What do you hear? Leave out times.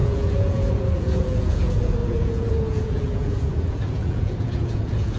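Inside a Bombardier Innovia APM 100 (C801) light-rail car running on rubber tyres.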